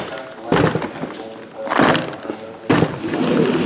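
Shrink-wrapped cardboard trading-card boxes being set down and stacked on a table: four sharp knocks, about a second apart, with some rustling and sliding after the last.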